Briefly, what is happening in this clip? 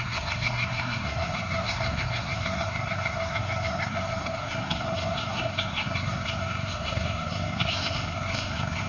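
Firman FTL 620 mini tiller's engine running steadily under load as its rotary tines work through the soil of a raised bed.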